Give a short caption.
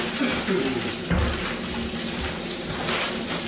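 A cat lapping water from a metal bowl: a long run of quick small wet clicks over a steady hiss.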